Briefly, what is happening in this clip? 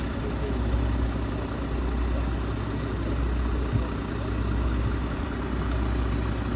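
Fire truck's diesel engine running steadily at idle.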